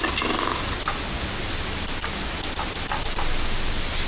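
A short buzzy burst with a thin high whine lasting under a second near the start, then a quick series of sharp clicks from a computer mouse and keyboard.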